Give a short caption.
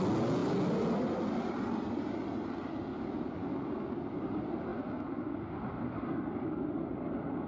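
RAAF F-35A's Pratt & Whitney F135 jet engine passing low overhead. A high whine grows louder as it approaches.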